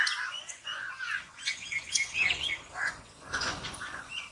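Small birds chirping and warbling in quick, repeated short calls, mixed with scattered short sharp clicks.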